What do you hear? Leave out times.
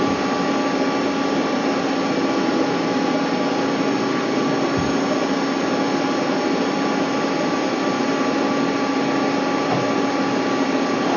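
Mazak CNC lathe running while its live milling spindle drives a tap in a floating tap holder into the face of a chucked part: a steady machine hum with a few constant tones.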